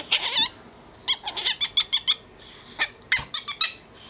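Ferret squeaking while being played with: quick runs of short, high squeaks in three bursts.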